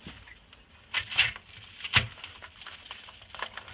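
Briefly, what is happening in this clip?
Utility knife cutting along the edge of a padded paper mailer: irregular scraping and slicing strokes with paper crinkling, some strokes short and sharp.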